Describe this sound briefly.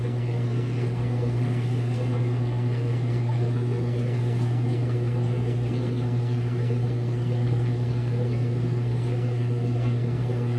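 Nano reef aquarium's pump and powerhead running with a steady low hum, over a constant trickle and bubble of circulating water.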